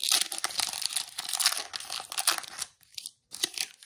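The foil wrapper of a 2021 Panini Absolute Football card pack being torn open and crinkled in the hands for about three seconds, then a few short crinkles near the end as the cards come out.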